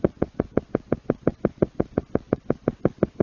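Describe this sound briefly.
Theta meditation tone.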